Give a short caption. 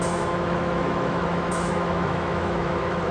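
Steady hum and rushing air of a spray paint booth's ventilation running. It holds at one level throughout, with a few constant hum tones under the rush.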